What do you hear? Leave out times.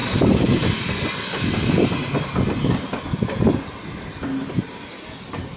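Andrew Barclay 0-4-0 saddle tank steam locomotive pulling a train of coaches away.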